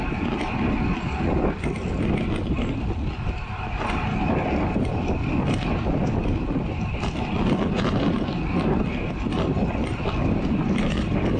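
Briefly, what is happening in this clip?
Wind rushing over an action camera's microphone on a road bike riding at about 35 km/h, with the tyres rolling on tarmac; a steady, loud noise throughout.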